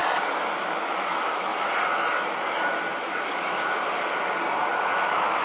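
Jet airliner's engines heard from the ground as it climbs away overhead: a steady rushing engine noise that grows slightly louder near the end.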